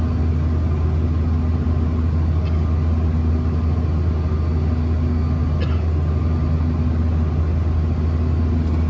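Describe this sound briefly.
Steady in-flight cabin drone of a Bombardier CRJ-900 jet airliner: its rear-mounted GE CF34 turbofan engines and the airflow past the fuselage, a strong low hum with faint steady whines above it.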